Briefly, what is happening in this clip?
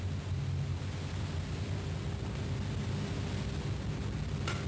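Steady hiss and low electrical hum from a worn videotape copy.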